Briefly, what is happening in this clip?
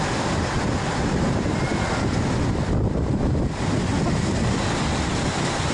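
Heavy rain pouring steadily, with gusts of wind through the trees.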